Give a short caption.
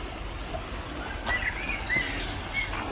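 Small birds chirping in the hedgerow: scattered short, high chirps and quick runs of notes over a steady outdoor background.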